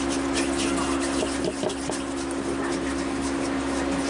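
A steady machine hum, with soft rubbing and a few light clicks from fingers in rubber finger cots smoothing polymer clay over a bead; the clicks come about one and a half to two seconds in.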